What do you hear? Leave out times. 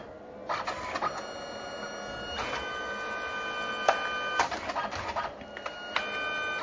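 Canon Selphy CP1300 dye-sublimation photo printer printing: a motor whine holding several steady pitches.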